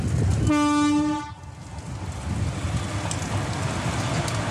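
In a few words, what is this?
train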